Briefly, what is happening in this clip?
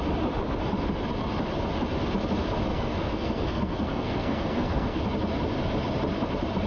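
Vintage Manx Electric Railway tram car running along its narrow-gauge track: steady wheel-on-rail running noise and rumble.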